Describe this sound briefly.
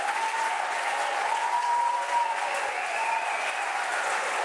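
Audience applauding steadily and loudly.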